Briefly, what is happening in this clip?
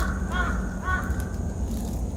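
A crow cawing.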